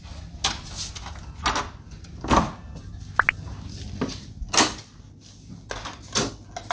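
Scattered soft knocks and rustles of a hand-held phone being carried on the move. A sharp double click about three seconds in is the loudest sound.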